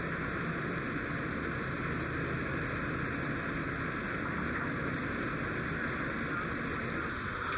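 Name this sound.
truck engine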